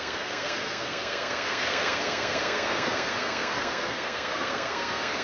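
Heavy surf breaking: a steady wash of big waves, swelling a little about one and a half seconds in.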